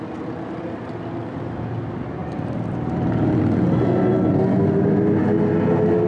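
NJ Transit commuter train approaching, its steady pitched drone growing louder from about three seconds in.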